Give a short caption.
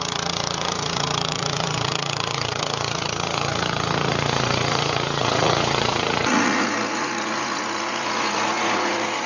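PowerSmart DB7128PA two-stage snowblower's 252cc four-stroke engine running steadily under load while clearing heavy, wet snow, with the rush of the auger and impeller throwing snow.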